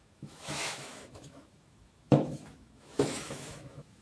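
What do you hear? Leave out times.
Handmade wooden hand plane run along a shooting board, taking shavings off the edge of a softwood board in several long strokes. Short knocks of the plane and the wood being handled come between the strokes.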